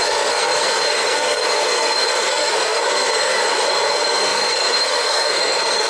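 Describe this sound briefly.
Homemade jet engine running steadily, a high turbine whine over a loud rushing roar.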